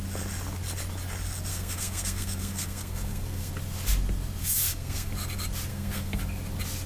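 Stylus tip scratching and tapping on an iPad's glass screen in short drawing strokes, faint, over a low steady hum, with a soft thump about four seconds in.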